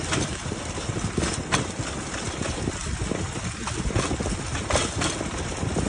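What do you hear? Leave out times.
Rail bike rolling on steel rails: a steady rumbling clatter of the wheels on the track, broken by frequent sharp clacks.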